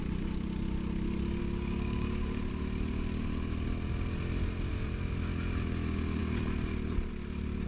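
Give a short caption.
Go-kart engine running hard on track.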